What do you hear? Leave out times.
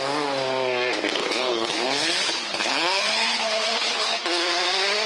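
Citroën DS3 rally car engines revving hard on a gravel stage, the pitch climbing and falling repeatedly with throttle lifts and gear changes.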